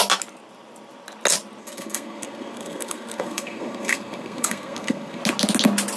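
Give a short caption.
Plastic fan housing and small hand tools clicking and clattering on a tabletop as they are handled.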